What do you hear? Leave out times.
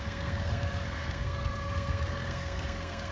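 Fishing boat's motor running steadily at slow trolling speed: a constant low hum with no change in pitch.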